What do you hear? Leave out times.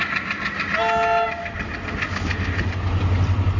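Two Indian Railways diesel-hauled trains passing each other on adjacent tracks.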